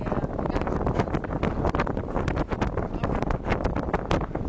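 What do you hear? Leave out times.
Wind buffeting the microphone at the side window of a moving car, a loud, steady rush with constant flutter over the car's road noise.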